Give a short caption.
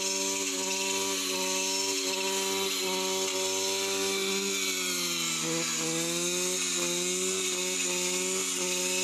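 Petrol brush cutter engine running steadily at high speed while cutting grass.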